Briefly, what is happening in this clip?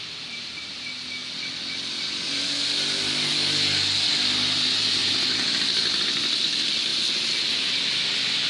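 Steady rain falling on a wet road, with motorbikes and cars passing and their tyres hissing through the water.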